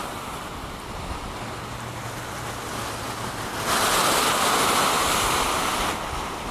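Lake surf washing on the beach, with wind on the microphone; the rush swells louder for about two seconds midway, then eases.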